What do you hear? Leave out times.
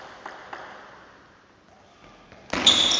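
Table tennis rally.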